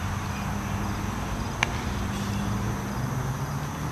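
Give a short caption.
Insects chirping steadily in the background.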